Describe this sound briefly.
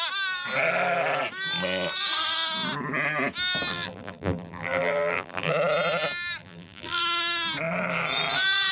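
Ewes and young lambs bleating over one another, many quavering calls overlapping almost without a break, as ewes and lambs call to find each other and pair up after turnout.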